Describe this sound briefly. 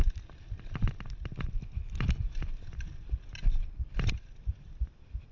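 Mountain bike riding over dirt singletrack: a steady low rumble of tyres and ride noise, broken by sharp rattles and knocks of the bike over bumps.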